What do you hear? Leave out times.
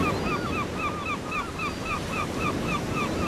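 Waves washing on a shoreline with wind noise, and birds calling in runs of rapid, repeated chirps.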